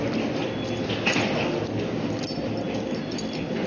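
Handling noise from a hand-held phone: irregular clicks and rustles close to the microphone, over a steady low hum.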